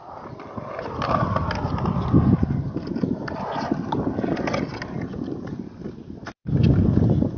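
Skateboard wheels rolling over a concrete skate bowl, the noise swelling and fading as the rider carves the transitions. It breaks off briefly near the end and comes back louder.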